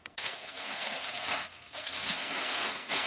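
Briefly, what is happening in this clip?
Aluminium foil crinkling and crackling as it is folded and pressed around a bundle of tomatillos.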